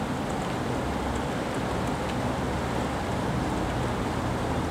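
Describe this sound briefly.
Steady rain falling, with occasional sharp ticks of single drops striking something close by. Underneath runs a low, steady rumble of freeway traffic.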